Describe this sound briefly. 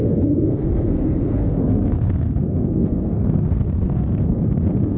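Loud, steady roar of freefall airflow buffeting the camera's microphone during a skydive.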